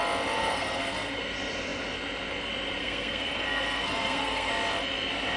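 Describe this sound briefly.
Wood lathe running steadily while a bowl gouge slices a spinning spindle, the hiss and scrape of the cut over the motor's hum.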